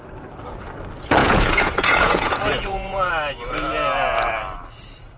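A falling tree slams onto a car's windshield about a second in: a sudden loud crash of impact and cracking glass that carries on for over a second. A person then cries out for about two seconds, and a short click follows near the end.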